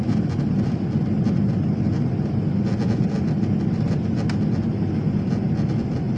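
Steady low rumble of jet engines and rushing air heard inside an Emirates airliner's cabin as it climbs out after takeoff, with a few faint clicks.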